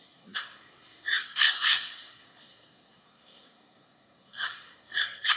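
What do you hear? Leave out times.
Parrot calling: short, harsh squawks in clusters of two to six.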